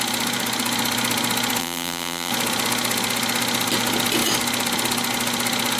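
A steady, even hum, machine-like, with a faint click about four seconds in and a brief, louder knock about half a second later.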